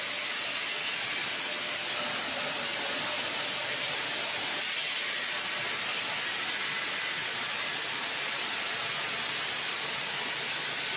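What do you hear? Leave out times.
A bridge saw's large diamond blade cutting through a granite slab, a loud, steady hiss.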